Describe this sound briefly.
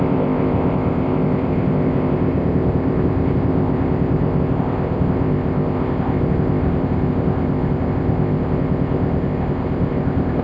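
Onboard sound of a Zephyr FPV flying wing in flight: loud rushing wind over the onboard camera's microphone, with the hum of the electric motor and propeller.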